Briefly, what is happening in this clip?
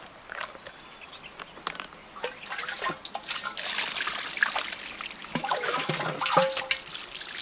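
Wet trickling and squelching as a raw duck carcass is gutted and cleaned by hand, in two longer spells, with scattered light taps.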